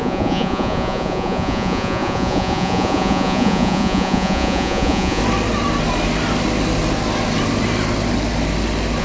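Large box truck's diesel engine running as it moves slowly through an intersection close by: a steady low engine drone that grows stronger about three seconds in.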